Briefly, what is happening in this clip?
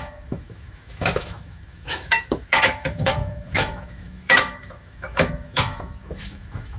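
Steel socket wrench clinking and clanking against the wheel's lug nuts as they are loosened and turned off: sharp metallic clinks at uneven intervals, some ringing briefly.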